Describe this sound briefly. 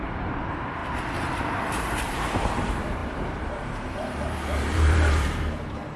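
A motor vehicle passing on the street.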